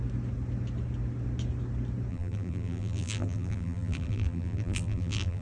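Steady low hum throughout, with scattered light clicks and taps from paper and craft materials being handled on a desk, more of them in the second half.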